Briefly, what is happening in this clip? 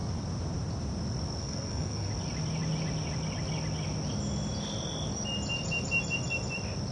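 Crickets chirring in one unbroken high-pitched trill.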